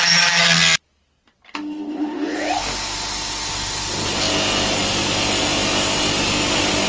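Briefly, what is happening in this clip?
Electric power tool running under load against a workpiece, in two takes with a hard cut between them.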